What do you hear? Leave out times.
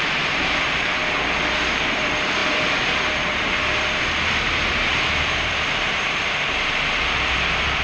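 Steady loud hiss of industrial compressed-air equipment, with a low machine rumble underneath.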